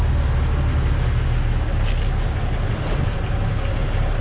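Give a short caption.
Semi-truck's diesel engine running steadily with a deep, even rumble while the truck is being manoeuvred to back into a parking space.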